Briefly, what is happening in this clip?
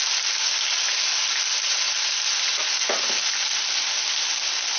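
Hot oil sizzling steadily in a kadai as slit green chillies, ginger paste and freshly added ground cumin, coriander and turmeric fry in it.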